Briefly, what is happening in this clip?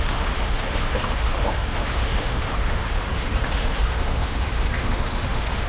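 Steady trickle of flowing water over a low rumble, with faint short high chirps now and then.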